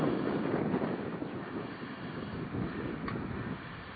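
Wind rumbling and buffeting on the camcorder's microphone, strongest in the first second and easing off toward the end. A faint click about three seconds in.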